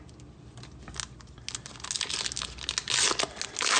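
Foil wrapper of a 2019 Topps Chrome baseball card pack crinkling and tearing as it is ripped open by hand. A few light ticks at first, then a run of sharp crackles, loudest in two bursts near the end.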